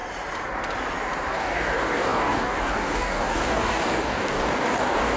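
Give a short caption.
Motor traffic passing on a wet road.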